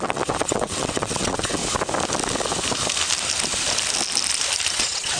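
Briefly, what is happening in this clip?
Dog sled running fast over snow: the runners hiss and crackle steadily on the snow, with wind rushing on the microphone.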